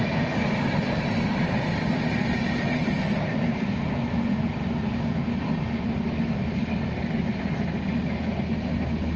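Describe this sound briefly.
Diesel-hauled Bangladesh Railway intercity train (Sundarban Express) passing.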